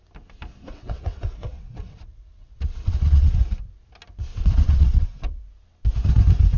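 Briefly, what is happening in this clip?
Fingertips rapidly tapping and scratching on the plastic casing and paper-support flap of a printer-scanner.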